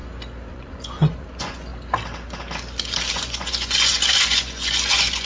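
A single sharp knock about a second in, then a paper burger wrapper crinkling and rustling as it is peeled back from the burger.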